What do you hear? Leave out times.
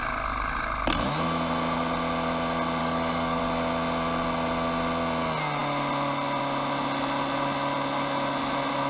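Petrol leaf blower running at high throttle.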